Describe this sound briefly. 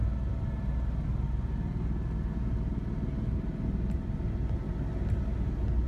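Helicopter cabin noise in flight: a steady low rumble from the engine and rotor, with a faint steady whine above it.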